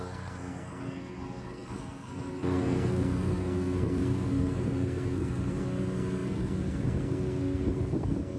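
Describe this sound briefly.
Toro TimeCutter zero-turn mower's 22.5-horsepower engine running steadily as the mower drives and turns across the lawn.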